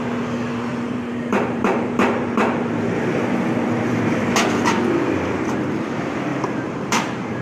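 Espresso machine running with a steady hum that stops about five seconds in, under a noisy background. There is a quick run of four sharp knocks about one and a half seconds in, then a few more single clicks.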